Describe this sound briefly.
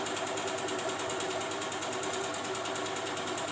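Steady hum of a running motor.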